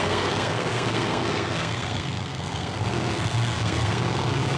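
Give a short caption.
Several full-size demolition derby cars running and revving hard at once, their engine pitches rising and falling over one another, with a few sharp crunches of cars colliding.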